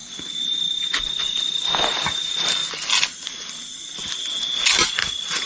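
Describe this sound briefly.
A forest insect keeps up a thin, steady high-pitched trill with brief breaks.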